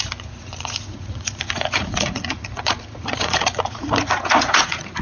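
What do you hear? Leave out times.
Paper being folded and creased by hand, an irregular run of crinkles, rustles and light clicks.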